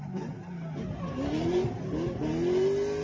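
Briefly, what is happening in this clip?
A drift car's engine revving high and held there, its pitch wavering up and down, with tyres squealing as the car slides.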